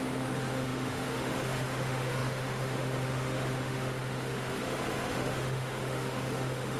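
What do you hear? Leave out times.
Walk-in cooler refrigeration unit running.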